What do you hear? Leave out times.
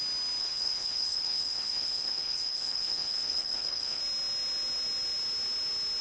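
Electrical noise on the sewer inspection camera's recording: a steady hiss with a constant high-pitched whine, and a fainter tone that slowly falls in pitch.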